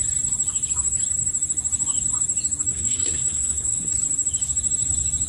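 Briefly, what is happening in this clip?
Steady high-pitched insect chorus, a fast pulsing trill that never lets up, over a low rumble.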